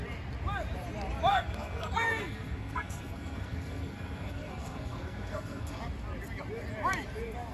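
Shouted calls from coaches and players carrying across an open practice field, in short bursts, over a steady low wind rumble on the microphone.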